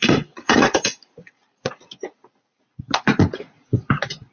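Items being set down and shifted on a table: a series of irregular knocks and clatters, with a short lull in the middle.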